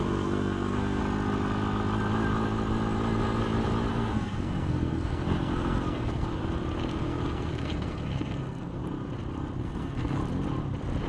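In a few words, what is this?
ATV engine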